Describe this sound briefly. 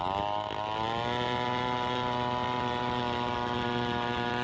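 Two-stroke chainsaw running near full throttle while ripping lengthwise along a sengon log.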